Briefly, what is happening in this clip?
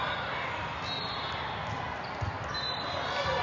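Ambience of a large hall full of volleyball courts: many voices talking and calling, repeated dull thuds of balls being hit and bouncing, and three brief high-pitched tones.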